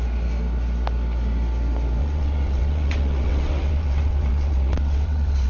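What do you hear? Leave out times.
Steady low mechanical hum of room tone.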